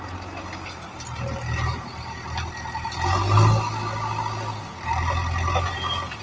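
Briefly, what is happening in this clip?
JCB backhoe loader's diesel engine running and revving in pulses as it works its loaded bucket.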